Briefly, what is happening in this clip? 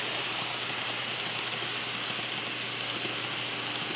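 N-gauge model electric commuter train running along the track past the microphone.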